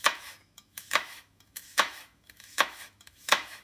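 Chef's knife slicing green pepper into thin strips on a plastic cutting board: five sharp knocks of the blade on the board, a little under a second apart.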